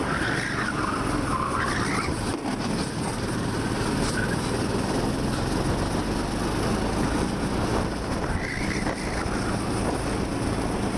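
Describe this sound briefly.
13 hp racing kart engine running hard under load, heard from the driver's helmet microphone.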